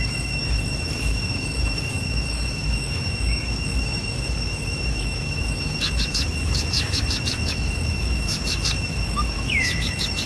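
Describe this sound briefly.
Chorus of insects droning steadily at a high pitch.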